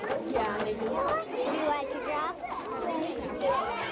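Many young children talking and calling out at once in a steady, overlapping chatter.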